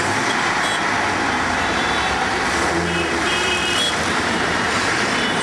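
Dense road traffic noise with a passenger bus engine running close by as the bus pulls past, and a few short high-pitched beeps about halfway through and near the end.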